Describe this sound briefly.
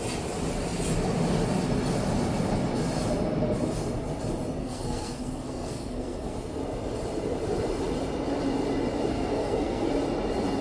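Electric train running on the rails.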